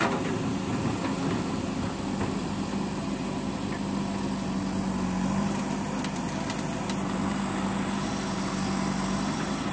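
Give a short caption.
JCB backhoe loader's diesel engine running steadily under digging load, with a steady drone, as the backhoe scoops earth and dumps it into a pickup bed; occasional short knocks of soil and stones falling.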